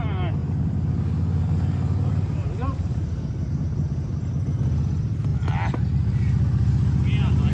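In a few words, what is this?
vehicle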